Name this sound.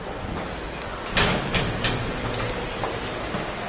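elevator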